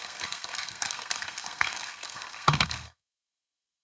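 Audience applauding. About three seconds in there is a single thump, then the sound cuts off abruptly.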